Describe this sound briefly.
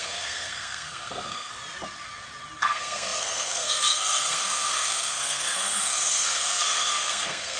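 Handheld circular saw cutting wooden boards.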